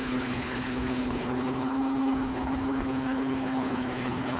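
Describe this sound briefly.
Comer 50cc two-stroke kart engine running flat out as the kart laps the track.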